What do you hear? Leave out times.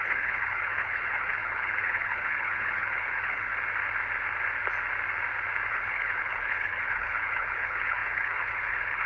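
Kenwood TR-9000 2 m transceiver in SSB receive with no station on the frequency, its speaker giving a steady band-limited hiss. A low steady hum runs underneath.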